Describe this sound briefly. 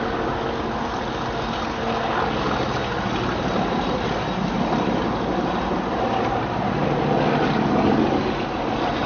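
Diesel locomotive engine, the English Electric V12 of a Class 97/3 (rebuilt Class 37), running under power as the engine passes light.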